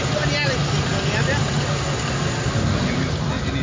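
Engine of a small Suzuki SJ 4x4 running at a steady low drone as it wades slowly through deep muddy water, with voices of onlookers in the background.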